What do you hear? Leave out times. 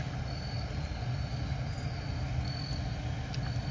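Goldendoodle puppy chewing a raw chicken head, with a few sharp crunches of bone.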